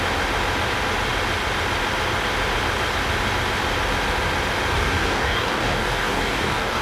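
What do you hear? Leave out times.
A train standing at the platform with its equipment humming steadily.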